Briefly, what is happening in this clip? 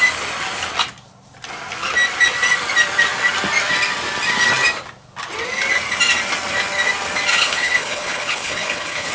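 Toy LEGO train's battery motor whirring steadily, with the plastic wheels rattling on the plastic track.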